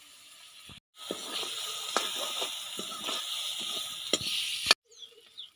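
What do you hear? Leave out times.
Chopped onions and tomatoes sizzling in oil in a steel kadai, with a ladle scraping and clinking against the pan.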